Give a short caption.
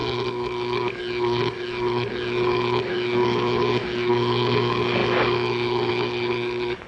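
A loud, steady buzzing drone made of several held tones.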